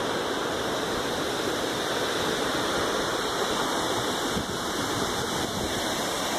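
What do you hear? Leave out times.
Waterfall crashing down onto rocks: a loud, steady rush of falling water.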